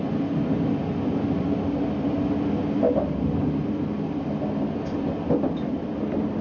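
Steady rumble of a moving passenger train heard from inside the carriage, with a few short clicks from the wheels.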